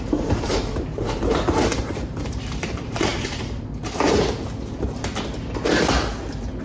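Long cardboard shipping box being handled and opened: scraping and rustling of cardboard with irregular knocks, the loudest about three and a half and five and a half seconds in.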